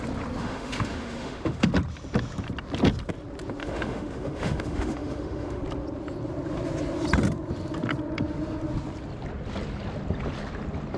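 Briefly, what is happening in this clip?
Kayak paddling: the paddle blades dip and splash in the water.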